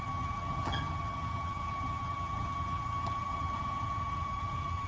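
A steady beep-like test tone of about 1 kHz from the speaker of a 1958 Admiral T21E21 tube TV, over a low hum, with a faint very high whine from the set's horizontal sweep.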